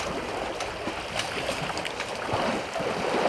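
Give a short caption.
Water splashing and sloshing as a young elephant rolls and wallows in a shallow waterhole, with elephants wading around it. It is a steady churning, swelling and fading, with a few sharper, louder splashes.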